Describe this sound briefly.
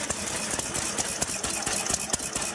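Two 2 hp Sundial stationary engines, a Type A and a Type B, running steadily with a fast, even stream of mechanical knocks.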